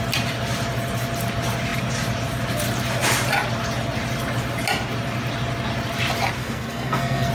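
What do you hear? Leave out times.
A knife slicing and scraping a whole fish off its bones on a plastic cutting board, with wet squishing and a few sharp clicks. A steady low hum runs underneath.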